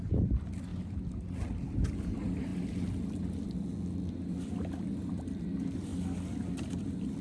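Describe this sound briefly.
Wind and water rushing past a small outrigger sailboat under way, with a steady low hum running underneath.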